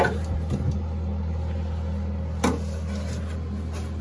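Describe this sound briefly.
A steady low mechanical hum, with a few short knocks and bumps scattered through.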